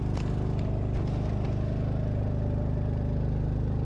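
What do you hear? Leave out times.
Motorcycle engine running steadily at an even pitch.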